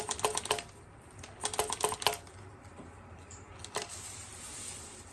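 Plastic spray bottle's trigger clicking in two quick runs of about five clicks each, then once more about four seconds in.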